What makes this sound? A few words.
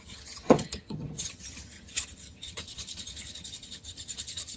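sandpaper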